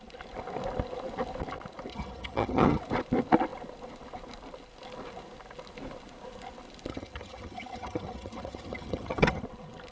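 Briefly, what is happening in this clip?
Underwater sound picked up by a camera in a waterproof housing: irregular clicks and crackles, bunched in clusters.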